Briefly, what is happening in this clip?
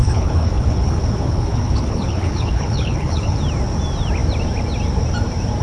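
Wetland ambience: many short bird chirps and calls over a steady high hum and a low rumble.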